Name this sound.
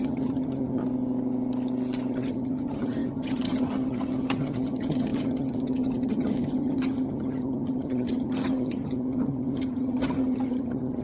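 boat engine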